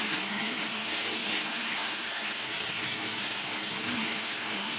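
Two Hornby OO gauge model locomotives, one a Caledonian Railways 0-4-0 saddle tank 'Pug', running together round the layout: a steady whir of their small electric motors and wheels on the track.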